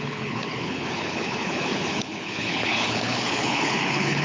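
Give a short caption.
Transit bus engine running as the bus pulls away close by, with a low drone and a higher whine. It is loudest as the rear of the bus passes.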